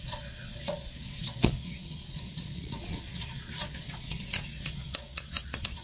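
Freshly deep-fried pork crackling and the hot oil under it sizzling and popping as it drains on a wire rack, with irregular sharp crackles. A low steady hum runs underneath.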